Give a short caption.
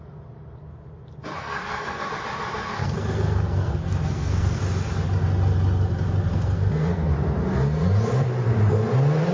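Turbocharged Volvo 740 red-block four-cylinder running with an open downpipe and no muffler, very loud.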